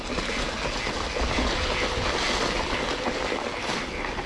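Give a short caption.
Mountain bike ridden over rough trail.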